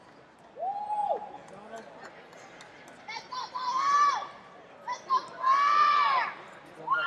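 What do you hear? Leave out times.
Large sports-hall ambience with people calling out and shouting at a distance.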